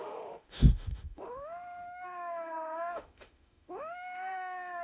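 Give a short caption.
Grey kitten giving three long, drawn-out yowls while clutching a plush toy, a possessive warning as a hand reaches for the toy.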